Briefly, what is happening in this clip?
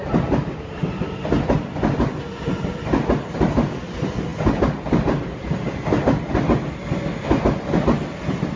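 Seibu 6000-series electric commuter train pulling out of the station.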